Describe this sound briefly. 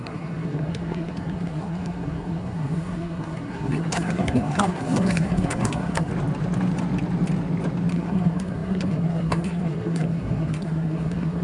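Vehicle engine running steadily, heard from inside the cab while crawling over a rough, rocky dirt track, with loose rattles and knocks from the bumping.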